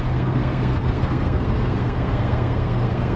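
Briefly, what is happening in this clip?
An engine running steadily with a constant low drone, under a rush of wind noise on the microphone.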